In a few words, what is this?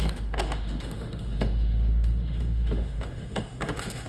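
Lego bricks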